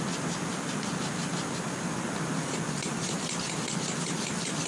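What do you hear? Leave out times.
Light clicking from a hand shock pump being handled at the air valve of a Fox Float RP23 rear air shock.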